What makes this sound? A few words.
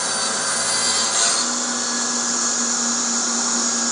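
table saw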